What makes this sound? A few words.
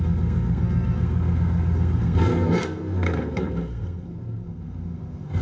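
car exhaust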